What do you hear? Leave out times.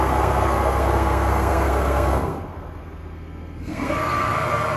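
Deckel FP 4A universal milling machine running under power: a steady low hum.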